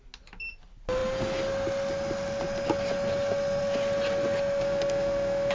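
A few small clicks, then a Hoover canister vacuum cleaner is switched on about a second in. Its motor spins up quickly and then runs steadily, a level whining tone over the rush of suction.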